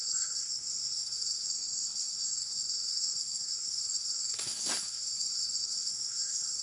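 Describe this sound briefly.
Steady, high-pitched insect chorus with a fast pulse.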